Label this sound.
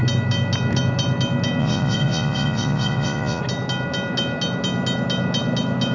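train horn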